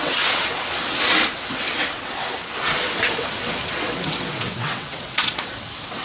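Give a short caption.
Small Agnihotra fire of dried cow dung and ghee burning and crackling.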